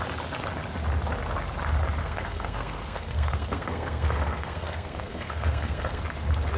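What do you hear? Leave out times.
A pot of curry liquid boiling hard, with a steady crackle of bubbles breaking over a low rumble.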